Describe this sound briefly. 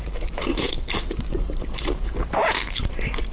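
Close-miked eating sounds: repeated crunchy bites and chewing of crisp fried food, many irregular crackles and clicks. A steady low hum runs underneath.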